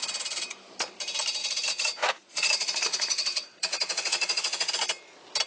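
Fast metallic tapping in four bursts of about a second each, a tool rattling against a pressure washer's pump housing to knock the stuck pump off the engine shaft.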